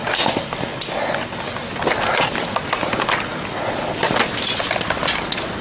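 Handling noise from a handheld camera: irregular clicks and knocks over a steady hiss, with the loudest pair of knocks about four seconds in.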